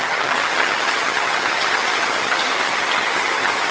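Audience applauding, a dense, steady clapping that holds without a break.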